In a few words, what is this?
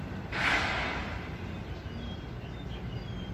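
myna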